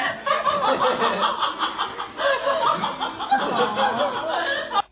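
People laughing in quick repeated chuckles and giggles, cutting off suddenly near the end.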